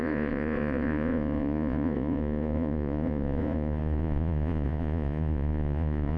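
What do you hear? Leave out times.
Dirt bike engine under hard riding, its pitch climbing and dropping again and again as the throttle opens and it shifts gears, over steady wind buffeting on the bike-mounted microphone.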